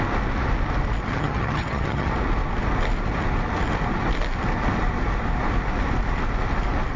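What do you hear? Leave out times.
Steady, loud wind rush buffeting a bicycle-mounted camera's microphone as the road bike rides at race speed.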